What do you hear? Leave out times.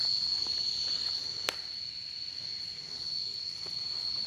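Insects trilling steadily on one high pitch, with leaves rustling and a few sharp snaps as chili peppers are picked by hand from the plants.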